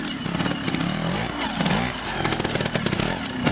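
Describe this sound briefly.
Trial motorcycle engine being blipped and revved in repeated short bursts, the pitch rising and falling as the bike is ridden through a section.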